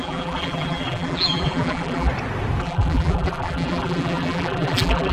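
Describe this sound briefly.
Steady low rumble of distant road traffic with a constant hum underneath.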